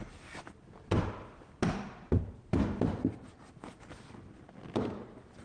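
Plastic side trim panel of a 2014 Cadillac XTS center console being smacked into place with the hand: a string of about seven sharp knocks and clicks as its retaining clips snap in.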